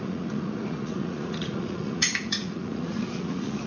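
Metal spoon clinking against a white ceramic bowl: a few light clinks, the loudest pair close together a little after two seconds in, over a steady low hum.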